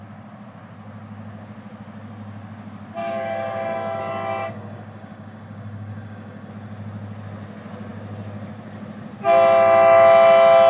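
Diesel freight locomotive's air horn sounding two blasts for a grade crossing: a shorter one about two and a half seconds in and a longer, louder one near the end. Beneath them runs the steady low rumble of the approaching train.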